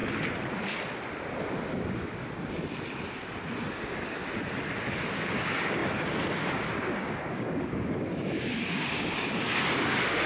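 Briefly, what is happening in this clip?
Small waves lapping and washing over a sandy shoreline in shallow water.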